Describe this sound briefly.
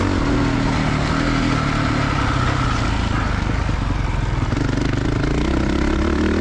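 Honda CRF450R's 450 cc single-cylinder four-stroke engine revving up and down again and again as the motocross bike is ridden.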